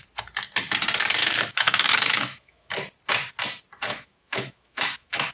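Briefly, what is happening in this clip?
Small magnetic balls snapping and clicking together as slabs of them are pressed into place on a model, a run of sharp separate clicks.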